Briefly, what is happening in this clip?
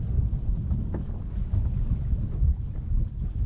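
Wind buffeting the microphone in a gusty, uneven low rumble, with water rushing and splashing along the hulls of a small sailing catamaran under way.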